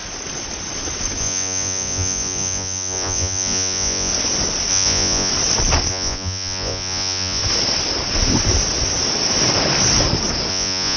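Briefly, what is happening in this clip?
Fast river water rushing and splashing around a bodyboard on a standing wave, close to the action camera's microphone.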